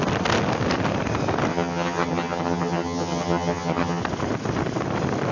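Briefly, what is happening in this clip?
Motorcycle being ridden on a road: loud wind rush over the microphone.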